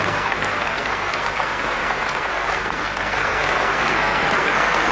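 Large theatre audience applauding steadily, the clapping swelling slightly toward the end.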